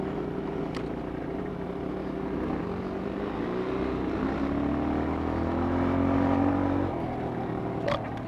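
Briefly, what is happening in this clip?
Dirt bike engine running under way, revving up and down with the throttle.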